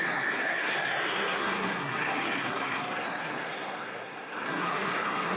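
Road vehicles passing along the street: a rushing swell that peaks about half a second in and fades, then a second, smaller pass about four and a half seconds in.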